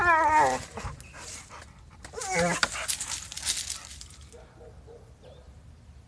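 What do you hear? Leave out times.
Dog whining in about four drawn-out, wavering cries, worked up over a cat it cannot reach past the fence.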